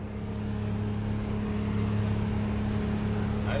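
Outboard motor driving a boat at speed: a steady drone that swells over the first two seconds and then holds, with a rush of wind and water over it. A short laugh near the end.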